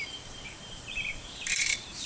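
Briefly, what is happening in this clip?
Handling noise as the phone is moved and set down.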